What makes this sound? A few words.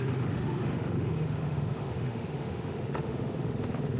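vehicle engine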